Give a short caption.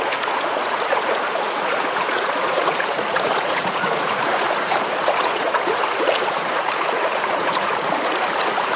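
Steady rush of a shallow spring creek's water flowing past the bank.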